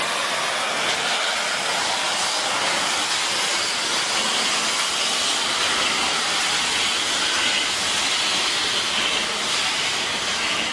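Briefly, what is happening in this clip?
Baldwin-built NSW 59 class 2-8-2 steam locomotive 5917 blowing steam from its open cylinder drain cocks.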